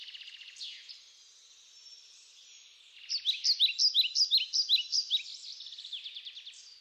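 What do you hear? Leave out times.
Birdsong: small birds singing quick series of high chirps, with a fast buzzy trill in between.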